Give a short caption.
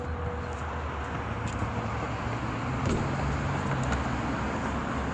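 A steady low, vehicle-like outdoor rumble.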